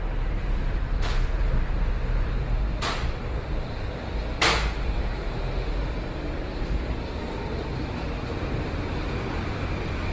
Gongzheng Rd., Luodong Township - walking on the Road
walking on the Road, Various shops voices, Traffic Sound